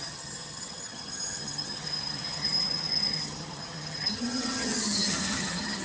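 Tricopter's three 900 kV brushless motors and 8x4.5 carbon-fibre propellers buzzing in flight. The pitch steps up about four seconds in, with a louder rush for a second or two, then eases back down.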